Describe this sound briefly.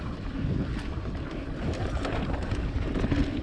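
Mountain bike riding down a dirt trail: wind buffeting the microphone over the noise of the tyres, with many small knocks and clicks from the bike rattling over bumps.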